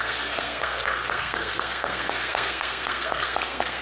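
A congregation applauding lightly: scattered separate hand claps, a few a second, rather than a dense roar.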